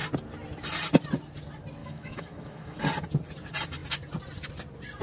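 Red pipe clamp's sliding jaw being moved along a 3/4-inch metal pipe, giving a few sharp clicks and knocks spread over the seconds, over a faint low hum.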